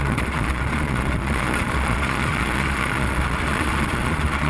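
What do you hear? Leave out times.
Steady, loud wind noise of a skydiving freefall rushing over a helmet-mounted camera's microphone.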